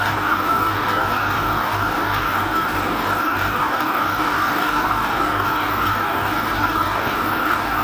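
Metal lathe running steadily at speed, spinning a 1/4 inch stainless steel rod that is being hand-lapped with diamond paste in an aluminium lapping block. It gives an even hum with a steady whine above it.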